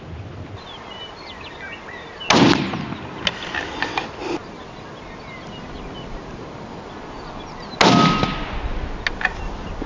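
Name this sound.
rifle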